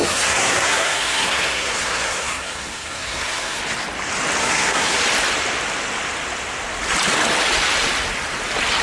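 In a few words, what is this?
ocean waves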